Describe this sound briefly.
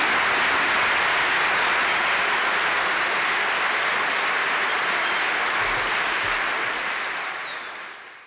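Concert-hall audience applauding steadily after an orchestral performance, with a few short high whistles.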